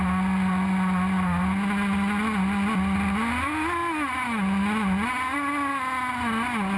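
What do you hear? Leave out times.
Nitro RC boat's two-stroke glow engine running close up, its pitch wavering up and down a few times.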